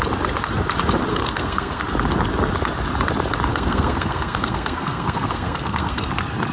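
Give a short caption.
A horse's hooves clattering fast and evenly on asphalt as a mare moves in the big revaal, the smooth ambling gait of Indian horses.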